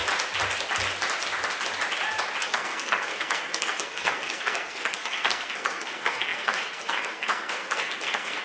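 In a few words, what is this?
applause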